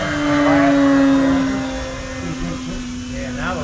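The E-flite Pitts S-1S 850mm RC biplane's electric motor and propeller whine with one steady tone as the plane passes overhead. The whine is loudest about a second in, then fades slowly and drops slightly in pitch. A voice speaks briefly near the end.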